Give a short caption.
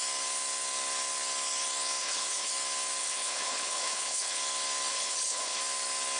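Electric pressure washer running with a wet sandblasting nozzle, blasting a water-and-sand jet onto a rusty metal drum. The result is a loud, constant hiss with a steady whine from the machine underneath.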